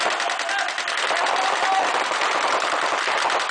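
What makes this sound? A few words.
paintball marker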